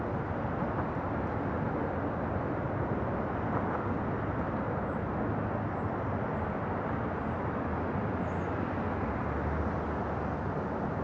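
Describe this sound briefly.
Boeing 777 twin-jet engines on landing approach with gear down, heard from the ground as a steady rumbling roar.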